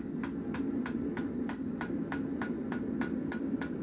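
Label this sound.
hammer on anvil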